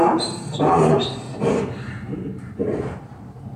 Sound effects > Animals
Donkeys - Donkey Bray, Medium Perspective
A donkey braying whose recording was made by an LG Stylus 2022.
heehaw, equine, bray, donkey, farm, barnyard